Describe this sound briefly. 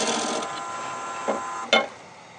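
Turning tool cutting into a wood blank spinning on a Nova wood lathe, enlarging a bore.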